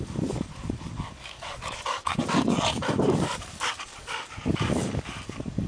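Yellow Labrador retriever close by, panting and making short vocal sounds in a string of uneven bursts.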